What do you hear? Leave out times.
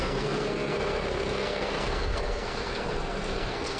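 Tractor engine throttled up and running steadily while its PTO drives a broadcast fertilizer spreader.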